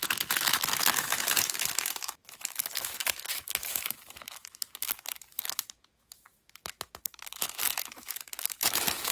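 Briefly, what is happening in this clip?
Packaging crinkling as a stationery haul package is handled and unwrapped.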